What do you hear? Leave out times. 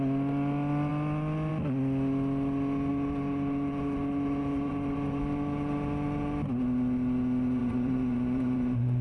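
Yamaha MT-09's three-cylinder engine through a full carbon aftermarket exhaust, heard from the rider's seat.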